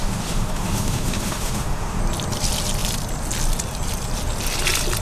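Diluted liquid rose treatment poured from a plastic garden pitcher onto mulch at the base of a rose bush, trickling and splashing, louder in two spells about halfway through and near the end.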